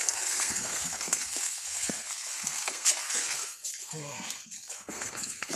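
Maize leaves rustling and crackling as a person pushes through the plants and handles the stalks, with a brief murmured voice about four seconds in.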